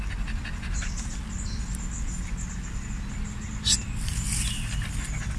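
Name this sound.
dog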